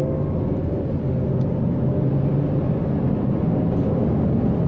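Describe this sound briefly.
Engine and road noise inside the cabin of a 2007 Volvo S80 with its 4.4-litre V8.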